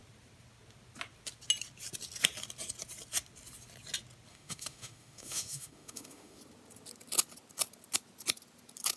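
Emery cloth rubbing against a sewing machine's metal rotary hook to buff a burr off the hook tip, with small handling clicks of the metal parts. Faint, irregular scratches and clicks, growing denser about halfway through.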